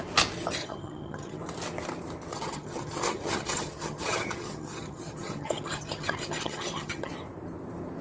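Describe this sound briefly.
Knife sawing through crisp toasted bread in many quick strokes, the crust crunching and the blade scraping against a steel plate.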